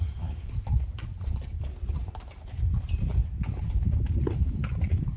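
A horse at a metal paddock rail mouthing and nuzzling at a hand, with scattered irregular knocks and clicks.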